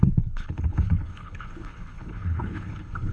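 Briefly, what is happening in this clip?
Choppy water slapping and splashing irregularly against the hull of a sea kayak under way, with wind rumbling on the bow-mounted camera's microphone.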